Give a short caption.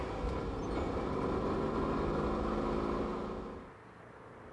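Alfa Romeo Montreal's 2.6-litre V8 accelerating.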